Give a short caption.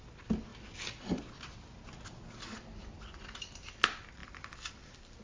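Irregular metallic clicking and clatter as a removed loudspeaker driver's metal frame is handled and worked at with a screwdriver.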